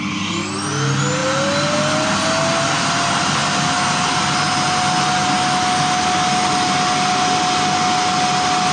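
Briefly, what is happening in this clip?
iRobot Clean Base self-emptying dock running its suction motor to empty the docked Roomba i3+'s dustbin into its bag.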